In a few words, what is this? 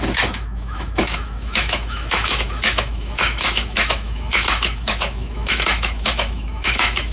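air rifle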